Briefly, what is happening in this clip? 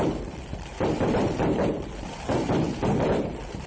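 Fireworks going off overhead: a rapid, irregular run of loud bangs and crackles, one after another.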